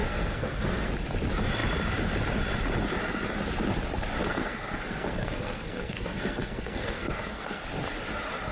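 Mountain bike descending a dirt forest trail: a steady rush of wind on the microphone and tyres rolling over dirt and leaves, with scattered sharp knocks and rattles from the bike over bumps.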